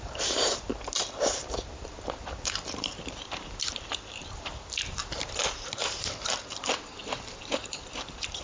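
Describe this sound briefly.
Close-miked eating of a spicy rice-noodle salad: chewing with wet mouth sounds and frequent sharp crunchy bites all through.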